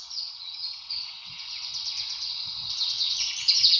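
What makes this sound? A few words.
animal chirping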